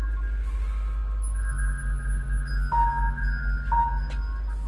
lippstadt, light promenade, installation the mediator
the installation is part of the project light promenade lippstadt curated by dirk raulf
further informations can be found at:
sound installations in public spaces